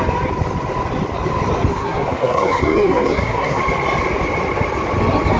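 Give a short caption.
MTR M-Train electric multiple unit pulling away from a station and gathering speed: the traction motors and their inverter give a steady whine that climbs slowly in pitch.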